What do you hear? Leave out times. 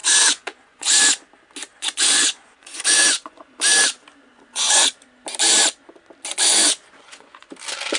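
Cordless drill boring a row of shallow 2 mm pilot holes through a paper template into the back of a kitchen door panel.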